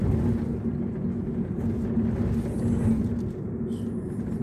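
Car cabin noise while riding as a passenger: a steady low rumble of engine and road, with a steady hum.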